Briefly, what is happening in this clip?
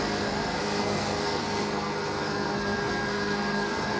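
Rotary carpet-cleaning extractor working across carpet: its electric motor spins the cleaning head while suction pulls through the attached vacuum hose. It makes a steady mechanical hum with a hiss of rushing air.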